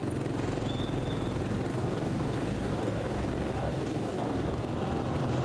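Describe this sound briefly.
Motorcycle riding through city traffic: a steady, loud low rumble of engine and road noise.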